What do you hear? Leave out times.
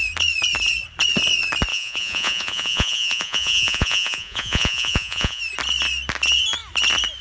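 A rapid volley of whistling bottle rockets: high wavering whistles overlap one another, with many sharp cracks and pops throughout.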